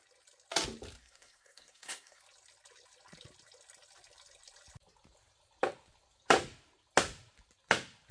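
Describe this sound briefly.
Machete chopping into green bamboo poles.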